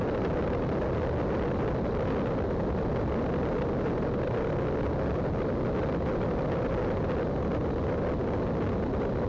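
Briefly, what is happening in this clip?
Single-engine light aircraft's propeller and engine running in flight, mixed with heavy wind rush on the microphone of a camera mounted outside the plane. The sound is loud and steady, with no change in pitch.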